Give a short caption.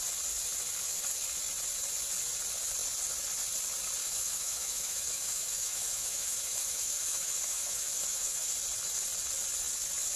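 Marinated boneless milkfish (bangus) sizzling steadily in hot oil in a wok.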